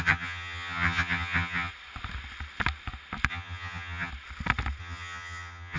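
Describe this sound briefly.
Skis running down groomed corduroy snow, the edges hissing and scraping in uneven swells, with wind buffeting the microphone.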